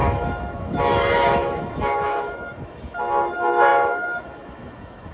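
An approaching electric train's multi-note air horn sounding four blasts: long, long, short, long, the standard warning pattern. The last blast is the longest. Wind rumbles on the microphone early on.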